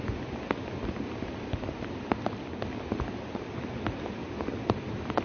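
Steady rain falling on a wet road and floodwater, with scattered louder drop ticks.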